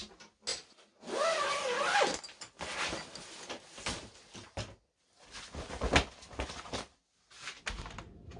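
Irregular knocks, thuds and handling noises in a small room, with a creak lasting about a second near the start and the loudest thud about five and a half seconds in.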